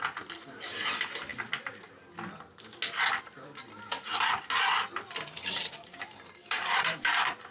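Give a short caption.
A spoon scraping and clinking against the inside of a cooking pot as okra is stirred, in irregular strokes with short pauses between them.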